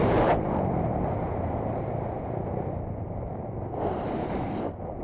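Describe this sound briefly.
Suzuki Raider 150's single-cylinder four-stroke engine held near 10,000 rpm at speed, under heavy wind rush over the microphone.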